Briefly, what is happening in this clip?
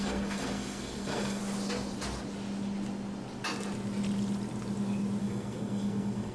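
Kitchen ambience: a steady electrical hum, with a few sharp clicks and light knocks of utensils and metal tongs.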